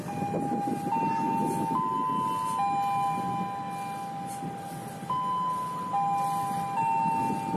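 Diesel locomotive of a passenger train running with a low rumble, under a slow tune of long held tones that step up and down in pitch.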